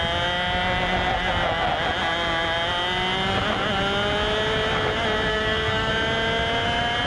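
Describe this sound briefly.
IAME X30 125cc single-cylinder two-stroke kart engine racing at full load.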